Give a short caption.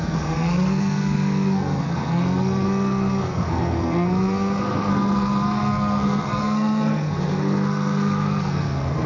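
Arctic Cat snowmobile engine running hard through deep powder, its pitch rising and falling repeatedly as the throttle is worked.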